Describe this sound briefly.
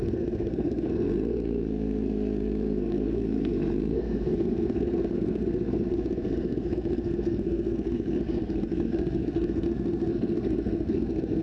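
Sport motorcycle engine running under way.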